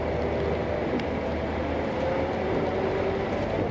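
Steady engine and road noise heard from inside a moving bus. The low engine note shifts a little about halfway through.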